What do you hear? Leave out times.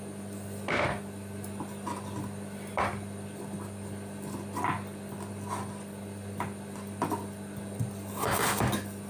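Kitchen knife slicing carrots on a bamboo cutting board.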